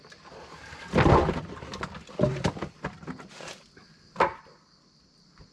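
Split firewood pieces knocking and clattering against each other as they are handled and stacked, a few separate wooden knocks with the loudest about a second in. Crickets chirp steadily underneath.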